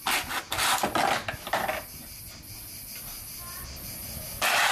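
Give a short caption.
An empty plastic water bottle crinkling and clattering on terrace tiles as a puppy chews it and bats it about.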